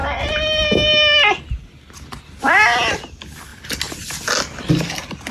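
Domestic cat yowling twice with the drawn-out 'fugyaa' cry: first a long held call of about a second, then a shorter cry that rises and falls. A few light knocks follow.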